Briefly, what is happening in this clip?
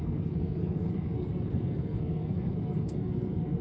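Airbus A321-200 cabin noise on the ground: the jet engines run at a steady idle, giving an even low rumble with a steady hum over it, with no rise in power.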